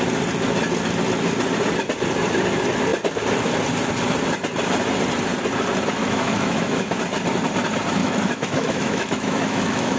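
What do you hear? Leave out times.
Railway motor trolley running along the track: a steady engine hum under the loud, continuous rumble of steel wheels on the rails, with sharp clacks now and then as the wheels cross rail joints and points.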